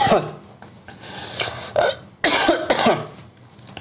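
A man coughing and clearing his throat several times, in short, harsh bursts with pauses between them.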